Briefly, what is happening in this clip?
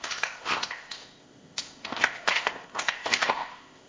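Groceries being unpacked from a cloth shopping bag: crinkling plastic packaging and plastic trays and clamshell packs knocking down onto a table in irregular bursts.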